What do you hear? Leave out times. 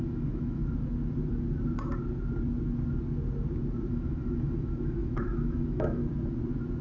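Steady low hum with a constant pitch.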